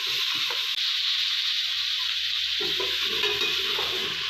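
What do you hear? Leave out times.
Mutton pieces sizzling in hot oil with fried onions in an aluminium pot, while a perforated metal spatula stirs them and scrapes against the pot. The sizzle is steady.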